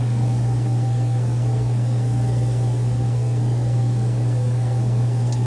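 Steady low hum of room noise with no speech, unchanging throughout.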